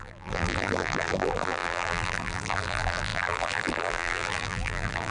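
Water splashing and swirling around a person standing chest-deep in a flowing creek, starting about half a second in and carrying on unevenly.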